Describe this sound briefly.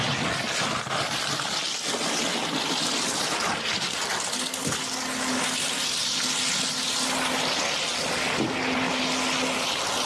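Concrete gushing from a concrete pump's boom hose into ICF pool wall forms: a steady wet wash of noise.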